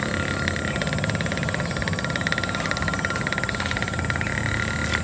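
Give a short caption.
Frogs calling from the marsh in a steady, fast trilling chorus, with a low rumble beneath.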